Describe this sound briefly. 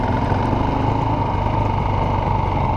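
Enduro dirt bike engine being ridden.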